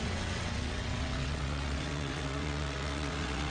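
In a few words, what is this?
outboard motor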